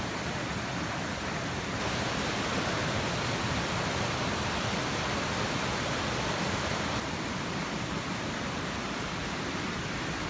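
Rushing water of Glen Ellis Falls and the cascades around it, a steady rush with the river running high and powerful after heavy overnight rain. It gets louder about one and a half seconds in and softer again about halfway through.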